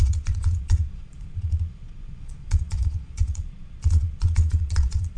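Typing on a computer keyboard: irregular runs of quick keystrokes with short pauses between them.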